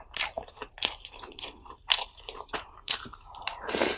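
Close-miked chewing of pollack roe and milt from a spicy fish roe soup: irregular sharp, wet mouth clicks and smacks, a few a second. Near the end a spoonful goes into the mouth.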